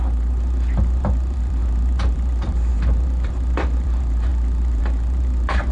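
Light, irregular clicks and knocks of a utensil against a mixing bowl as banana bread batter is mixed by hand, about one every half second, over a steady low hum.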